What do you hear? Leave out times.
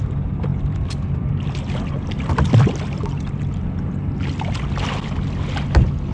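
A boat motor hums steadily.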